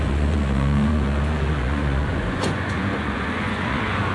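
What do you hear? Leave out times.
Street traffic and engines running steadily.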